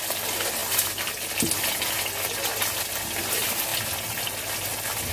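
Onion, yogurt and spice masala sizzling in oil in a wok as it is stirred with a wooden spatula, a steady faint crackle with a light knock about one and a half seconds in. The masala is frying down to the point where the oil starts to separate.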